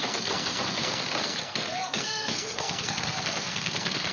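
Rapid automatic gunfire, shot after shot without a break. Men's voices shout over it from about two seconds in.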